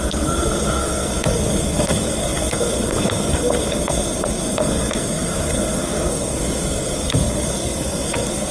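A string of faint, sharp clicks and ticks at irregular intervals, about a dozen of them bunched in the first half and a few more later, over a quiet background with a faint steady high tone.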